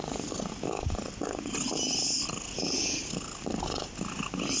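Domestic cat purring, a soft continuous purr of rapid pulses.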